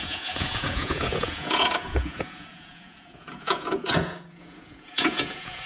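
Scattered sharp clicks and knocks of metal boiler parts being handled and fitted back together in an Ideal Logic combi boiler during reassembly. The clearest clicks come about two, four and five seconds in, with quiet handling in between.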